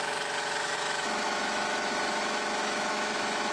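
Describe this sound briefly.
Wilesco D222 electrically heated model steam engine running steadily under load as it drives a small generator.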